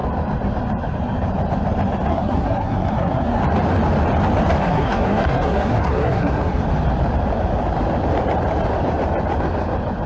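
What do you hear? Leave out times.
Norfolk Southern freight train's cars rolling past on the track.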